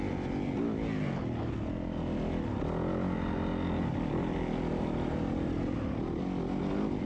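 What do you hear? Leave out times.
2020 Yamaha YZ450F dirt bike's single-cylinder four-stroke engine under way, its pitch rising and falling repeatedly as the throttle is worked.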